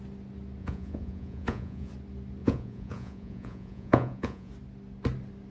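Pizza dough being kneaded by hand on a tray: a series of irregular knocks and thumps, roughly one a second, as the dough is pushed and slapped against the tray, the loudest a little past three and a half seconds in. A faint steady hum lies underneath.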